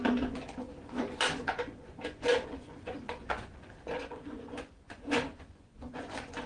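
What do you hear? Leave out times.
Steel cal.50 ammo can clanking and knocking against the replica machine gun's mount as it is fitted in place: a string of irregular metal knocks.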